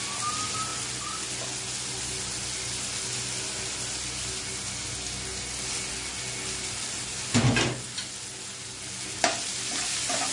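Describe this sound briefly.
Chopped onion and tomato sizzling in hot oil in a frying pan.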